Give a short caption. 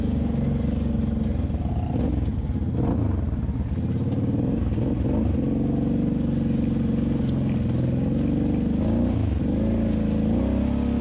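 Kawasaki KFX 700 ATV's V-twin engine running under way.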